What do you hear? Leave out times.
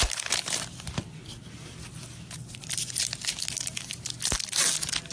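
Foil trading-card packs being torn open and the cards shuffled through: crinkling, tearing wrapper noise with a few sharp taps, over a steady low hum.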